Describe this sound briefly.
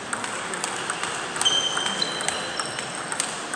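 Table tennis balls clicking in quick, irregular succession off bats and tables in a reverberant hall.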